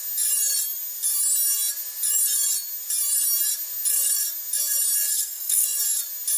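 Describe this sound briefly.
Dremel 4000 rotary tool sharpening a metal tool edge, running at high speed with a steady high whine.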